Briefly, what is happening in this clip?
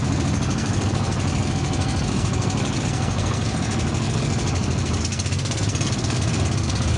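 Engine of a motorised outrigger boat (bangka) running steadily while under way, a loud, fast and even beat.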